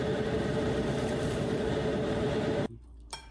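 Loud steady machine-like noise with a constant hum, cutting off abruptly a little after two and a half seconds in, followed by a few faint clicks.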